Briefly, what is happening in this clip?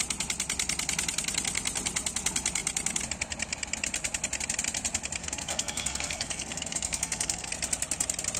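Diesel engine running steadily with a fast, even chugging.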